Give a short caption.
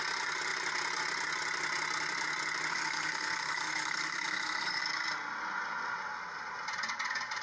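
Sound decoder of an HO-scale MTB model of a Czech Railways class 751 diesel locomotive, playing through the model's small speaker.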